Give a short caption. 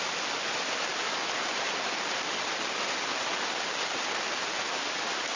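A steady, even hiss with no clear events in it.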